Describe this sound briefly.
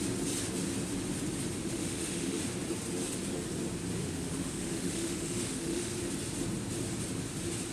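Loaded covered hopper cars of a sand train rolling past at a steady speed: a continuous rumble and clatter of steel wheels on rail.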